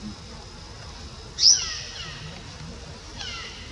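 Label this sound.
monkey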